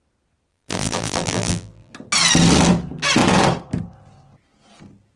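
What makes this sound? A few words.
power driver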